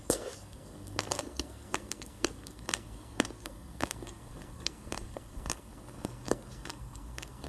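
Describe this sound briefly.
Close-up mouth sounds of eating a chocolate-coated Magnum ice cream bar: irregular sharp clicks and crackles as the chocolate shell is bitten and chewed, with wet lip smacks.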